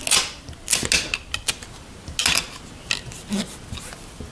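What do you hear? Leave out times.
Duct tape and a plastic light switch plate being handled on a stone countertop: scattered sharp clicks, taps and crinkles.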